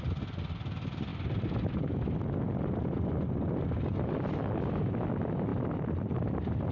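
Wind rushing over the microphone of a moving motorcycle, steady throughout, with the engine and tyre noise running beneath it.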